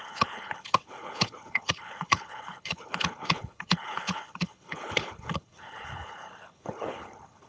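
Hoof knife paring the sole of a horse's hoof: short scraping strokes, each with a sharp click, about two a second. The clicks stop a little past halfway, and a few softer scrapes follow.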